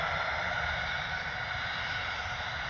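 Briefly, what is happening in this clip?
Boeing 737's twin turbofan engines running at low taxi power as the airliner rolls slowly past.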